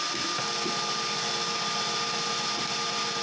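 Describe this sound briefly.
DIY 3D printer at work: its stepper motors sing in steady tones that jump from pitch to pitch as the print head moves, over a constant high whine.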